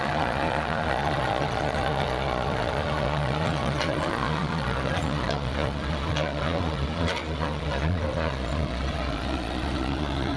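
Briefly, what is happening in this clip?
Diesel engine of a small dump truck running steadily under load as the truck climbs a steep dirt track, with occasional knocks and rattles.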